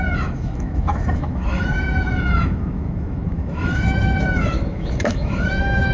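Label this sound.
crow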